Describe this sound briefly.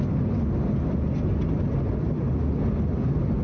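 Steady low rumble inside an Airbus A330neo's passenger cabin in cruise flight: engine and airflow noise that does not change.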